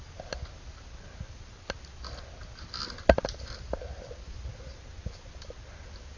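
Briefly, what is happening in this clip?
Close handling noise from gloved hands working a drain inspection camera's coiled steel cable and its cases: rustling, scraping and scattered small clicks.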